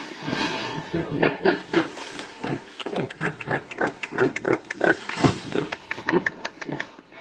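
Sow grunting in a long run of short, quick grunts, several a second, as fresh-cut grass is pulled from a sack and dropped into her pen; the grass and sack rustle at first.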